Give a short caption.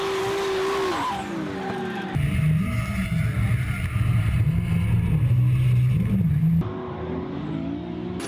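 Drift cars, a Mazda RX-7 and a BMW E21, sliding under power: engines revving up and down as the throttle is worked, with tyre squeal.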